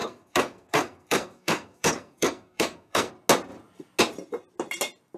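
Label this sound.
hammer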